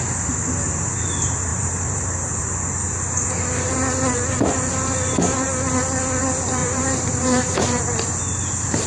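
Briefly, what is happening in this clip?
Wooden beehive boxes and bottom board knocking as the colony is split up.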